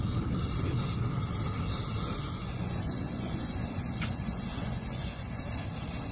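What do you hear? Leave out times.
Gas welding torch flame hissing steadily against a steel gear.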